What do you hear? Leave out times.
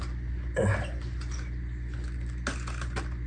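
A few faint, scattered light clicks and taps as a small EPP foam RC plane is nudged over onto its nose and rocks back onto its wire landing gear on carpet, over a low steady room hum.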